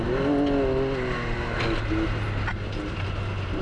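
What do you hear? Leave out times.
Can-Am Maverick X3 side-by-side's turbocharged three-cylinder engine revving up and down again and again as the throttle is worked on a dirt trail, over a steady rumble of tyres and wind.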